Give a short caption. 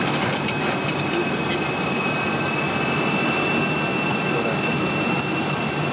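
Flight-deck noise of an E-3A Sentry (Boeing 707) on final approach.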